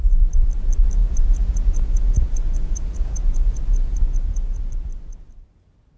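Rapid, evenly spaced high-pitched ticking, about five ticks a second, over a low rumble. Both cut off about five and a half seconds in, leaving near silence.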